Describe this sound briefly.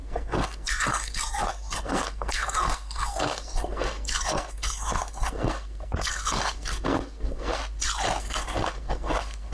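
Rapid, continual crunching and chewing of frozen sweet ice balls coated in green powder, bitten and chewed close to a clip-on microphone.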